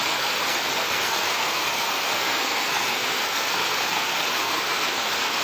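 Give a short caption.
Heavy rain pouring down steadily.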